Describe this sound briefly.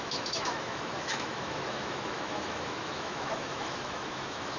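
Kitchen clatter of soba being plated.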